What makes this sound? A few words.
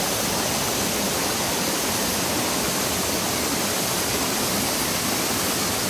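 waterfall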